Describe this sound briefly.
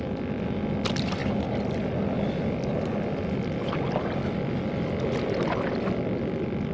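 Paddle strokes from a stand-up paddleboard: the blade dipping and splashing in calm water, with a few sharp drips and knocks, over a steady rush of water and wind.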